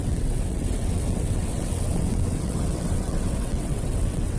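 Wind buffeting the microphone over the steady rush of breaking surf, heaviest in the low rumble.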